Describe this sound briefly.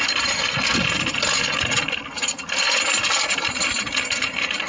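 Steady rattling and clicking clatter.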